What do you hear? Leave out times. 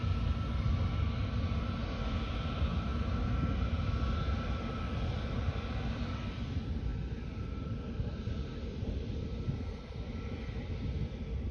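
Airbus A320neo jet airliner taking off.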